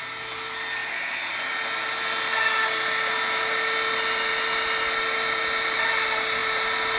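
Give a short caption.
Dremel rotary tool running at high speed as a CNC mill spindle, drilling through holes in a copper-clad circuit board: a steady whine with several high tones.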